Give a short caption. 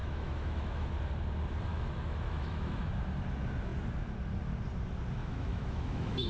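Honda ADV160 scooter's single-cylinder engine running at a steady cruise, with road and wind noise.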